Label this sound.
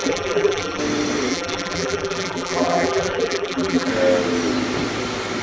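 audio loop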